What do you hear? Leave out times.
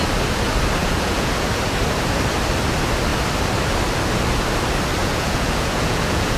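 A steady rushing noise.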